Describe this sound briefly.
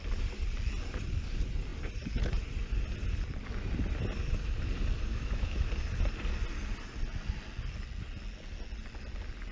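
Mountain bike riding fast down rocky dirt singletrack: wind buffeting the microphone as a steady low rumble, with tyre noise and the bike clattering over rocks in scattered knocks.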